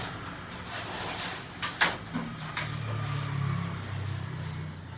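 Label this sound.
tattoo machine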